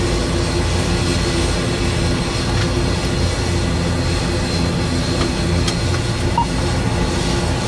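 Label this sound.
turboprop engine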